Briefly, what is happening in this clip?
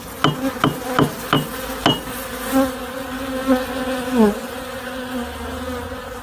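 Honeybees buzzing close at the hive entrance, a steady hum.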